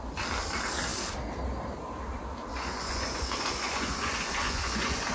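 Shaving foam hissing faintly out of an aerosol can in two squirts: a short one about half a second in and a longer one from about three seconds in.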